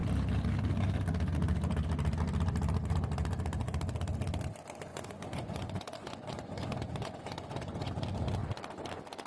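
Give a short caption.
Dragster's engine running with a rapid, lumpy firing pulse.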